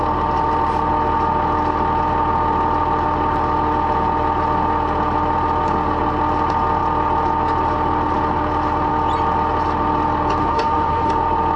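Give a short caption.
Old tractor engine running steadily at idle.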